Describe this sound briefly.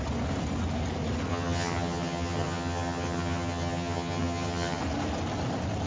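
Loud drag-racing car engines.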